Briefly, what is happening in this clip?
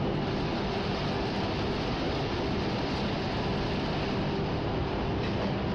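Mustard greens packaging machine running steadily: a constant mechanical noise with a low hum under it, unchanging throughout.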